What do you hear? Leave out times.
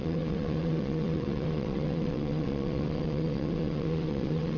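Robinson R44 helicopter in flight, its piston engine and rotors running steadily at a constant pitch.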